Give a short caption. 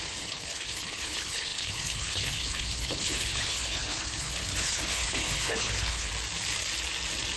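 Masala-coated mugudu pieces sizzling steadily in oil on a banana leaf in a frying pan, with a spatula shifting them now and then.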